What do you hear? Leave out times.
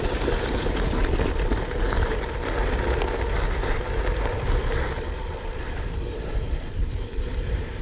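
Gravel bike being ridden over a rough gravel and sand track: tyres crunching and the bike rattling over stones, with a low wind rush on the microphone.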